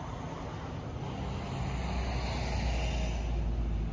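A motor vehicle passing by, its engine and tyre noise swelling to a peak about three seconds in and then easing off, over a steady low rumble.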